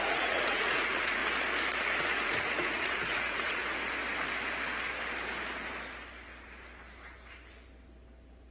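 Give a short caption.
Audience applauding in a large arena.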